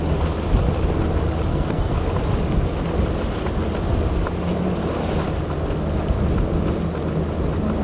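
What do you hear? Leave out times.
Waves breaking and surf washing, with wind buffeting the microphone, over the low drone of boat engines running through rough water.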